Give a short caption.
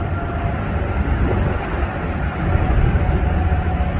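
Tornado wind: a steady low rumbling roar with gusty wind rushing over the phone's microphone.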